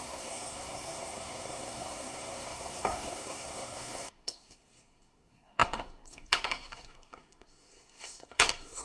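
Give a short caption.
KitchenAid tilt-head stand mixer: a click as the head is lowered and locked.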